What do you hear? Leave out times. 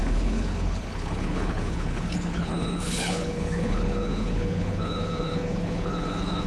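Mack MR garbage truck's diesel engine running steadily while the truck manoeuvres.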